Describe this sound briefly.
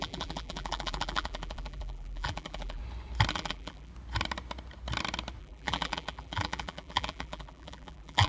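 Small model Stirling engine's piston and flywheel mechanism clattering in repeated bursts of rapid clicks as the flywheel is flicked round by hand.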